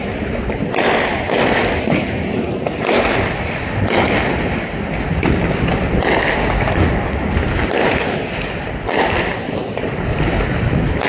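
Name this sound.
fireworks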